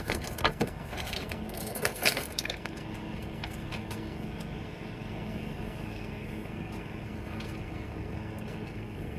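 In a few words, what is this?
handling noise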